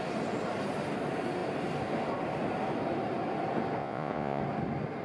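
Hokuriku Shinkansen train pulling out along a station platform, its cars rolling past with a continuous running rumble and a steady mid-pitched hum.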